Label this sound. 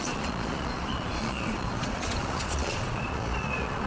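ambience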